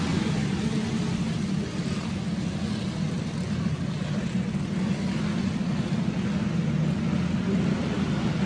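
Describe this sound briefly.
A field of dirt-track racing karts running together on the track: a loud, steady drone of several small engines with no break, heard inside an enclosed arena.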